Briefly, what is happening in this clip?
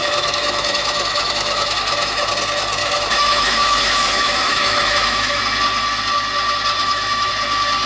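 Trespade electric meat mincer running steadily, its motor humming as it grinds pig's offal through a coarse plate.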